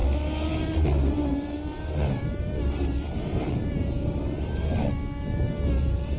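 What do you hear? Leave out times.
MAX-55HZ-R two-stroke glow engine of a nitro RC helicopter, fitted with an MS55-3D ZERO.SP tuned muffler, running hard in aerobatic flight. Its pitch rises and falls again and again as the load changes with the manoeuvres.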